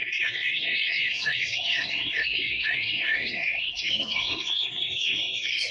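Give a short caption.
Many caged greater green leafbirds (cucak ijo) singing and chirping at once, a dense, continuous high twittering chorus with no break.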